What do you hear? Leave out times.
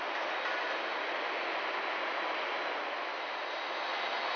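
Steady jet-aircraft noise across an airport apron: an even rushing hiss with a thin, high steady whine on top.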